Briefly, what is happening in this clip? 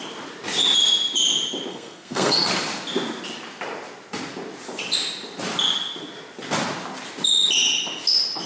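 Trainers squeaking and scuffing on a hard floor as two boxers move about, with soft thuds of gloved punches landing in light sparring.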